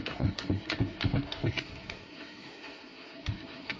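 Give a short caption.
Clicking and knocking of a rotary hammer drill's plastic housing and parts being handled and fitted back together.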